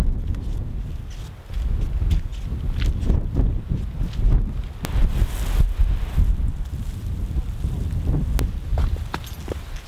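Wind buffeting the microphone with a loud, steady low rumble, with footsteps on a frozen, icy trail.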